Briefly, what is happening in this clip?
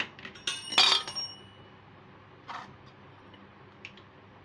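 A few sharp clicks.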